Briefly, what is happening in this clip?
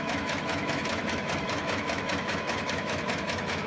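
LSD-400B automatic high-speed paper bag making machine running at production speed, a fast, even mechanical clatter from its cutting and bottom-folding stations, with a steady whine.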